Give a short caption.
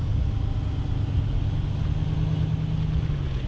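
Pickup truck engine running as it backs a boat trailer down a launch ramp.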